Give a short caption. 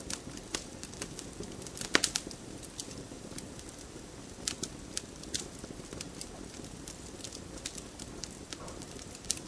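Fireplace fire crackling: irregular sharp snaps and pops over a soft steady hiss, with a few louder pops scattered through.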